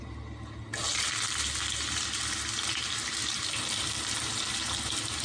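Chopped onions sizzling in hot oil tempered with mustard and cumin seeds. The hiss starts suddenly about half a second in and holds steady, with scattered crackles.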